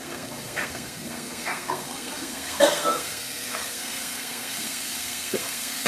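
Steady hiss of a tap running into a sink, with a few light knocks and a loud sudden noise near the end.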